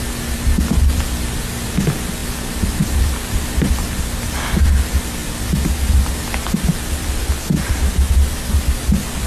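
Slow footsteps of someone walking with a handheld camera over a wooden floor: soft thumps about once a second over a low handling rumble and a faint steady hum.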